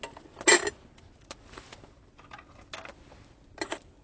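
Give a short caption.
Metal camp cookware handled while making coffee: scattered knocks and clinks of a steel mug and a hand coffee grinder.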